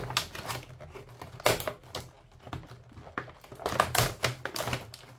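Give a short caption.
Small plastic toy food pieces being lifted out of a clear plastic blister tray and clacking against it and each other: a fast, irregular run of small clicks and clatter.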